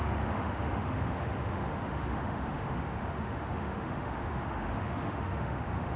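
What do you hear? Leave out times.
Steady city road traffic.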